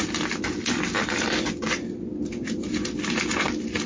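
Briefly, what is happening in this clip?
Packaging being handled and opened: crinkling and tearing with many small clicks and rustles, over a steady low hum.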